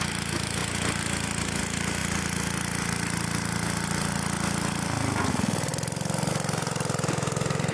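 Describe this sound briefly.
Freshly rebuilt Kohler K161 single-cylinder engine of a Wheel Horse 702 garden tractor running as the tractor plows snow, its speed rising and falling a few times.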